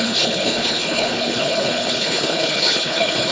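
Steady machine running noise with a constant hum and faint short high ticks every half second or so.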